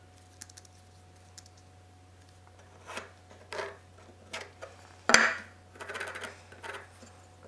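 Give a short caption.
Hand chisel cutting into an oak crossbow stock.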